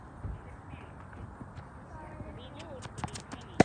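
A tennis racket strikes a ball once, sharply, just before the end, the loudest sound here; a few lighter sharp taps come a moment before it. Faint voices in the background.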